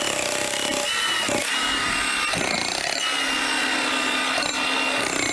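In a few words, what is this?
power tool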